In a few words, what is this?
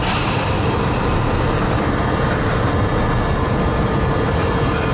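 subway train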